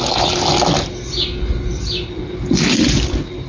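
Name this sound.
pouring water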